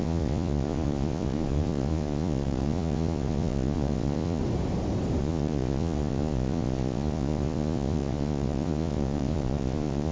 Seno Almirantazgo, Magallanes y la Antártica Chilena, Chile - storm log - distancia
distant waterfall (9,5km) across seno almirantazgo, no wind, ZOOM F1, XYH-6 cap
Unusual calm and clear day at the Almirantazgo Fjord. The waterfall on the other side of the Fjord was almost the only sourche of noise, faint, distant.
Región de Magallanes y de la Antártica Chilena, Chile, February 2021